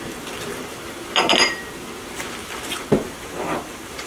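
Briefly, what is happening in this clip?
Glass canning jars clinking as blanched greens are packed into them with metal tongs and a wooden spoon.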